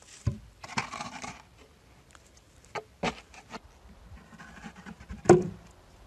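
Handling noises: a knock, a short scraping rub, a few sharp clicks, then a louder knock near the end.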